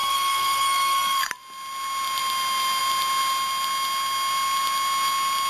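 Hacked floppy-drive spindle motor, running fast on a 7.2 V battery and turning a small fan through belts, gives off a steady high whine. Its speed sensing is bypassed, so it runs flat out. A click and a brief dip in level come about one and a half seconds in.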